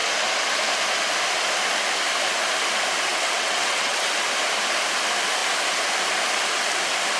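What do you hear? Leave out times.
A small stream tumbling down a stepped waterfall over stone ledges: a steady rushing of water.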